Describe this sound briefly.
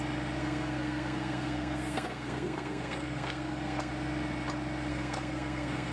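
John Deere 2025R compact tractor's three-cylinder diesel engine running steadily while it powers the 270A backhoe digging a hole. A few short knocks and clicks sound over the steady engine noise.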